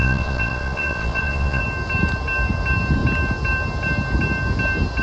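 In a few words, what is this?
crossing bell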